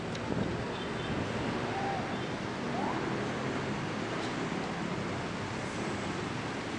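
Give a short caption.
Coach bus driving slowly past at close range: its engine runs steadily under a continuous rush of noise.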